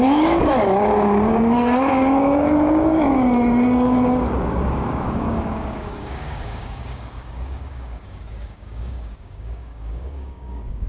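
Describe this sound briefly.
Nissan GT-R's twin-turbo V6 through a GReddy aftermarket exhaust, making three hard launch-control starts and full-throttle pulls. In each, the engine note rises steeply and drops back at quick upshifts.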